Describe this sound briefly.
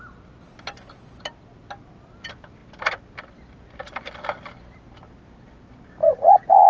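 Spotted dove cooing at close range.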